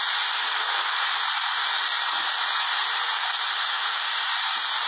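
Helicopter turbine and rotor running on the ground, heard as a loud, steady rushing hiss with no low end.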